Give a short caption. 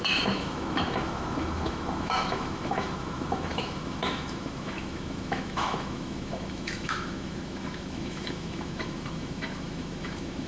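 Close-up chewing and mouth sounds of someone eating cheesy pasta, with scattered sharp clicks and scrapes of a metal fork in a glass baking dish.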